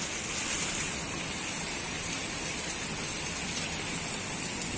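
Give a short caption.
Heavy rain falling steadily on a flooded street: an even hiss of drops splashing into standing water.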